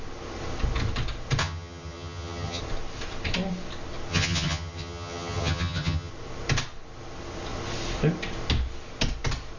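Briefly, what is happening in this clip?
Typing on a computer keyboard, keystrokes clicking in irregular runs with short pauses between them as commands are entered.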